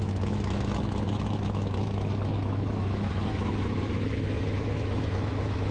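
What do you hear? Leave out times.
Dirt-track super truck's race engine idling steadily with a strong, even low hum, being run up to operating temperature in a heat cycle.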